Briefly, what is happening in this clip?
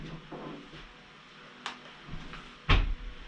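Short knocks and clunks of a ceiling-mounted LED shop light fixture being handled and fastened overhead.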